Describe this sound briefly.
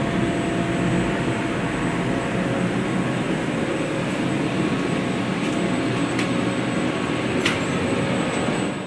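Steady loud rumbling drone of building HVAC machinery, air-handling fans and ductwork, with a few faint thin tones in it and a few sharp knocks.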